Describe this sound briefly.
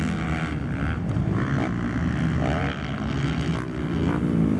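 Motocross dirt bike engines revving, the pitch repeatedly climbing and dropping off as the throttle opens and closes, with a couple of brief lulls.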